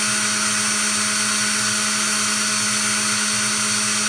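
Logan Model 200 lathe running steadily, a constant motor hum with no change in pitch.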